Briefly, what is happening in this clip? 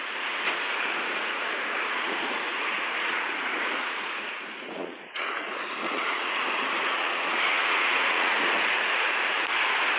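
Lake Michigan surf breaking and washing up a sandy shore.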